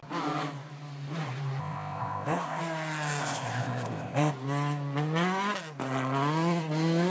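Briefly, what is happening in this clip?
A rally car's engine approaching at speed, getting louder, its revs rising and dropping again and again through gear changes and throttle lifts, with a few sharp cracks along the way.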